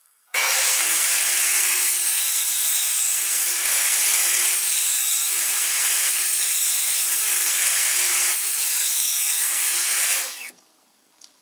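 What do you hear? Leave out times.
Table saw cutting wood with its blade tilted for the angled sides of butterfly keys.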